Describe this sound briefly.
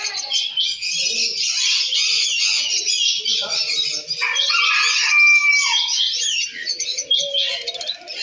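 Many caged birds chirping and chattering together in a dense, unbroken chorus.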